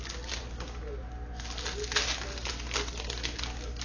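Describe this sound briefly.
Foil trading-card packs crinkling as they are torn open, with cards being handled in irregular bursts of crackle.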